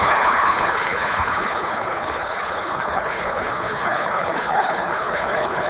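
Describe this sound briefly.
Basketball game in a packed arena: constant crowd chatter, a ball bouncing on the hardwood court and sneakers squeaking.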